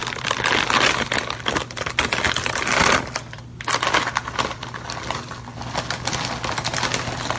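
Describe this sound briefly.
Metallized snack bag of Takis crinkling and rustling as it is handled and shaken, with the chips pouring out onto a paper plate.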